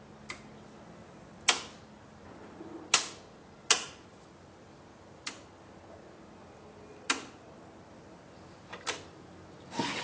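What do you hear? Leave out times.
Irregular sharp clicks and knocks, as of small hard objects being handled, scattered over a faint steady low hum.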